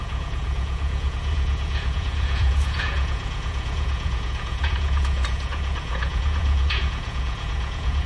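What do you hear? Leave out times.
Engine idling steadily with a low hum, with scattered short clicks and knocks.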